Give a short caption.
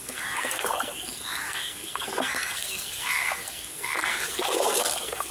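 Water dripping and splashing as a fine gill net is lifted and handled in shallow muddy water, with many small sharp splashes.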